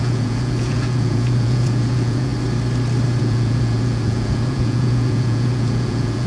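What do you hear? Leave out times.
A steady low hum with no change in pitch or level, with a few faint, brief high-pitched ticks here and there.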